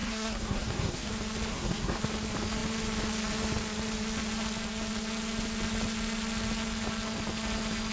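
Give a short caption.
Model airplane's motor and propeller running at a steady cruise throttle, heard from a camera on board: a constant drone at one pitch with wind rushing over the microphone.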